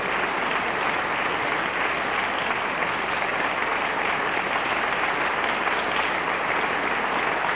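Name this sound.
audience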